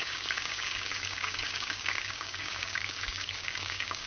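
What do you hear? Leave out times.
Small chika (Japanese smelt) deep-frying without batter in hot oil: a steady, dense sizzle and crackle of bubbling oil.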